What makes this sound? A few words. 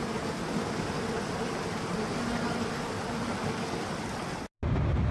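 waterfall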